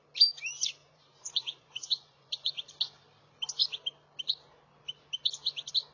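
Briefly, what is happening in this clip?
Caged European goldfinch singing: phrases of quick, high twitters and trills, repeated with short pauses.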